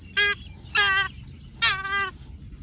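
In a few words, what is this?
bird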